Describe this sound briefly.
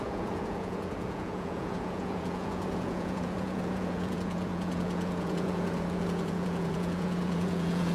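A motor-vehicle engine running steadily with a low hum, its pitch drifting slightly.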